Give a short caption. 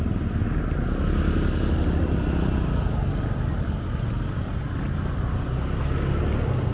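Roadside traffic: motorcycles and other light vehicles passing one after another, each engine swelling and fading as it goes by, over a steady low road rumble.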